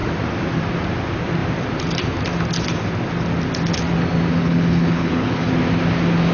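Dutch rabbit tugging at and biting a lettuce leaf hung from a metal clip: a few short, crisp clicks and rattles in three quick groups between about one and a half and three and a half seconds in, over a steady low hum.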